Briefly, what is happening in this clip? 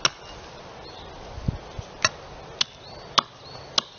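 Robin Wood carving axe chopping into a split spoon blank set on a tree stump.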